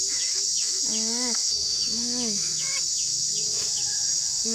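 Steady high-pitched drone of insects. Several short calls that rise and fall in pitch come over it.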